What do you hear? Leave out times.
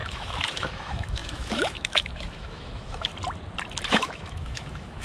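Rubber boots sloshing through shallow seawater over soft tidal mud, with a string of small splashes and squelches.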